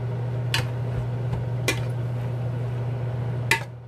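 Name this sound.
pot and utensil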